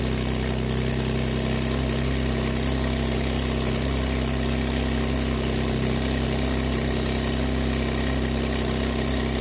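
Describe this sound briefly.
Porsche 991 Targa 4's 3.0-litre twin-turbo flat-six idling steadily through a Fi Exhaust valved catback muffler and catless downpipe.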